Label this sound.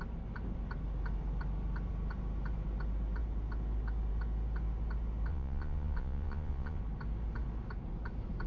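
turn signal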